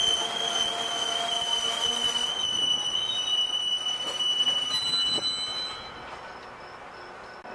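A train's steel wheels squealing on the rails: one steady, high-pitched squeal over the rumble of the passing train, which cuts off about five and a half seconds in.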